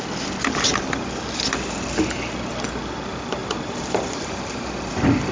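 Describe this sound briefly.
A few faint clicks and light handling noises of a small Phillips screwdriver working a screw out of the metal shield bracket on an iPhone 6 screen assembly.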